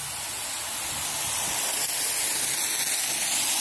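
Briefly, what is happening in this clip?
Car tyres hissing through water on a wet road as a vehicle passes.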